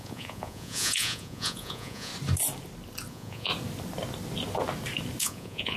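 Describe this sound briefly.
A person chewing and biting food close to the microphone: moist mouth clicks and smacks, with a few sharper crunches scattered through.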